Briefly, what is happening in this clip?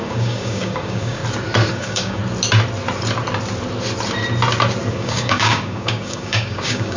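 Stiff maida dough being kneaded by hand in a glass bowl, with irregular knocks and clinks against the glass.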